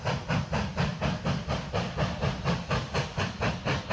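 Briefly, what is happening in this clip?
BR Standard Class 4MT 4-6-0 steam locomotive 75014 Braveheart working a train, its exhaust beating in a steady, even rhythm that grows louder as it approaches.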